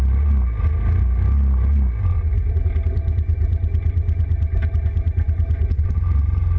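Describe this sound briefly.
ATV engine running as the four-wheeler drives through muddy water and grass, heard from a camera mounted on the machine, with a heavy low rumble.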